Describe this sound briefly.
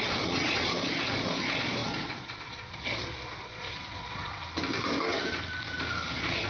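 A steel ladle stirring and scraping semolina around a metal kadhai, in quick regular strokes over a steady sizzling hiss from the hot pan.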